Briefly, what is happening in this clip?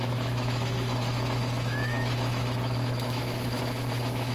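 Cast-iron sugarcane mill, a hand-cranked one converted to electric drive, running steadily with a low hum and the rattle of its gears as cane stalks are fed through its rollers and crushed.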